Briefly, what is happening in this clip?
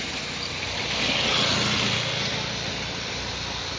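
Vehicle engines running, with road and construction-site motor noise.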